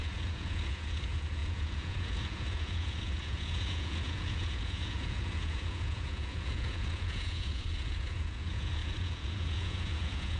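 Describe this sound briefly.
Ducati Multistrada motorcycle under way, its engine running steadily at speed.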